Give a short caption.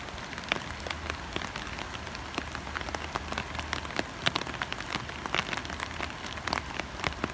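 Steady rain falling on a wet street.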